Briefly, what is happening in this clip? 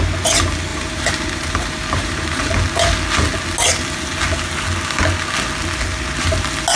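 Pre-cooked rice with mushrooms and peas sizzling as it is stir-fried in a wok, a metal spoon scraping and knocking against the pan at irregular intervals.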